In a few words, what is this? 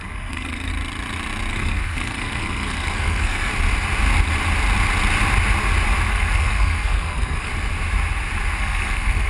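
motorcycle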